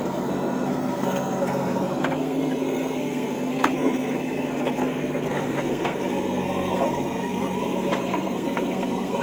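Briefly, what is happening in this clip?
JCB 3DX backhoe loader's four-cylinder diesel engine running steadily under hydraulic load while the backhoe digs, its pitch shifting slightly now and then. A few sharp knocks come from the bucket working the stony murum soil.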